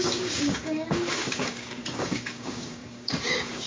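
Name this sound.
child voice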